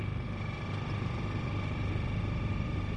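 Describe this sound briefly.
Small boat engine running steadily, with scattered knocks of gear being handled.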